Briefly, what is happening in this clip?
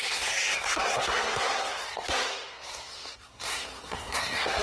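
A tapping block being struck hard to knock vinyl plank locking joints together: runs of several sharp knocks, with stretches of rubbing noise between them.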